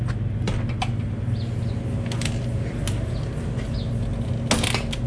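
Metal-framed glass storefront door being pushed open, with light clicks of its hardware and a short, sharp rattle about five seconds in, over a steady low hum.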